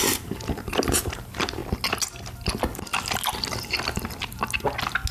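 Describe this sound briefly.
Close-miked eating of tteokbokki: wet slurps of chewy rice cakes and noodles, and steady open-mouthed chewing with many small smacking clicks, over a steady low hum.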